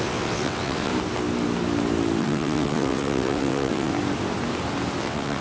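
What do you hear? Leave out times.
Steady rain falling on leaves and wet pavement, with scattered individual drops.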